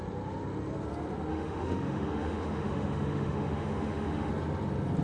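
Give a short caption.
Detroit Diesel Series 60 inline-six diesel of an MCI D4000 coach, heard from on board.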